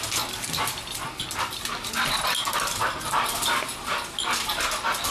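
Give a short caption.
A pit bull making repeated short vocal sounds, excited while chasing a laser pointer dot, with many short sharp clicks and scuffs throughout.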